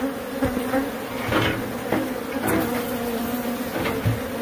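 A mass of Africanized honey bees buzzing steadily around their opened nest in a wall, stirred up as their comb is being cut away. A few light knocks sound over the hum.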